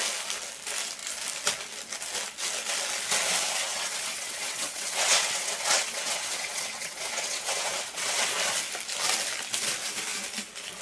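Clear plastic bag crinkling and rustling as it is handled and opened, with acrylic and resin necklace beads clicking against each other again and again.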